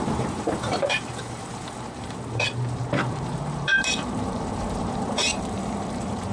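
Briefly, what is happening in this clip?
Hot sugar syrup ladled over hot, freshly baked baklava in a metal tray: a faint sizzling hiss, with a few light metal clinks of the ladle against the pot.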